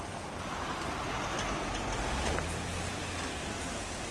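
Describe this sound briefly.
Porsche Panamera Turbo's twin-turbo V8, breathing through a TechArt aftermarket exhaust, running at low revs with a steady low engine note as the car reverses and creeps off slowly.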